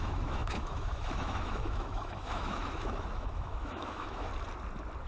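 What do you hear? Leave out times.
Small waves lapping and washing over the rocks of a lakeshore, with wind rumbling on the microphone.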